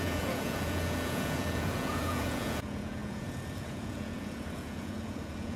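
Diesel engines of an asphalt paver and a dump truck running steadily under paving work, with a strong low hum. About three seconds in the sound drops abruptly to a quieter, steadier engine running.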